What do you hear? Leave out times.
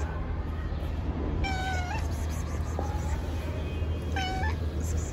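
A stray calico cat meowing.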